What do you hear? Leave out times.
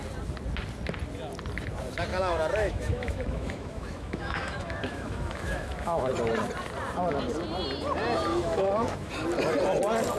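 Men talking and calling out, with a few sharp knocks between the talk.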